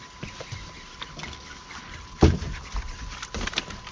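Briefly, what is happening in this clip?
Fishing from the deck of a bass boat while a hooked bass is fought.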